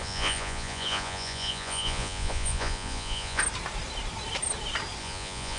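Outdoor ambience: a low wind rumble on the microphone, scattered light knocks, and short high chirps repeating every half second or so.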